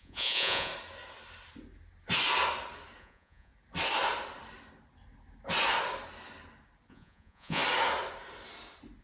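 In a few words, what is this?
breathing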